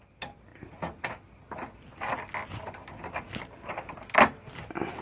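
Irregular clicks, rustles and knocks of hands refitting a circuit board and its wires inside a metal home-inverter (IPS) cabinet, with one louder knock about four and a half seconds in.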